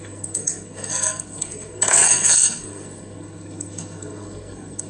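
Kitchen pots and utensils being handled: light clinks, then a louder clatter about two seconds in.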